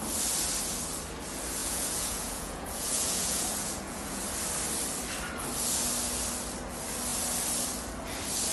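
Paint roller rolling paint across a ceiling in back-and-forth strokes: a rubbing hiss that swells and fades with each pass, about eight passes.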